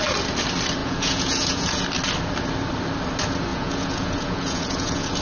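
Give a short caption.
Dry spaghetti being handled and dropped into a pot of boiling water: several short bursts of crisp crackling and rustling.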